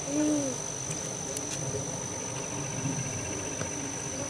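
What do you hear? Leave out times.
Insects singing in a faint, steady high-pitched drone.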